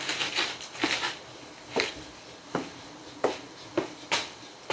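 A person dancing on a concrete floor makes a string of sharp percussive hits from hands and feet, about one every half-second to second, irregularly spaced.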